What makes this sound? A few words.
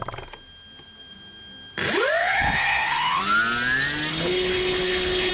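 electric motor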